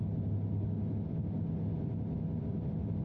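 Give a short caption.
Cabin noise of a De Havilland Dash 8 Q400 turboprop airliner on approach with its landing gear down: a loud, steady propeller and engine drone with a deep hum and several steady higher tones over a hiss.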